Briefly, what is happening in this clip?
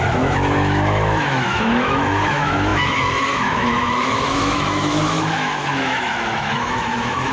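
Turbocharged BMW 328 coupe's straight-six engine revving up and down again and again while drifting, with its rear tyres screeching on the asphalt.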